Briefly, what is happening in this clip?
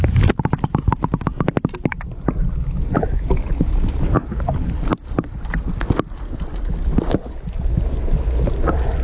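Muffled underwater rumble of water moving around a submerged camera housing.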